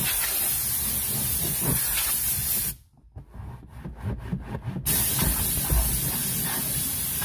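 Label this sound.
steam cleaner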